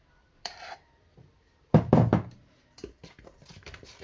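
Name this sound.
spoon and bowl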